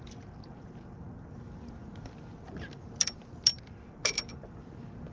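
Rod-and-reel handling as a small fish is reeled in and swung aboard a kayak: a steady low rumble, with a few sharp clicks and knocks between about two and a half and four seconds in.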